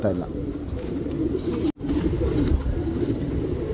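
Domestic pigeons cooing in the background over a low rumble; the sound breaks off for an instant about two seconds in.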